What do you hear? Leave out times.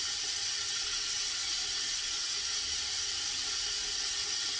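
Steady rushing of water running from a tap, unchanging throughout.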